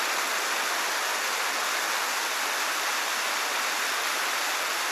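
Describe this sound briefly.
Gas torch running with a steady, even hiss as its flame plays on a billiard ball.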